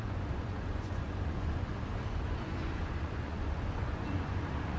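City street traffic: a steady low rumble of passing road vehicles.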